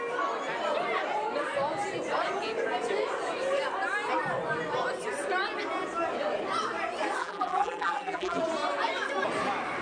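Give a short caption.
A group of children chattering and talking over one another, many voices overlapping without a break.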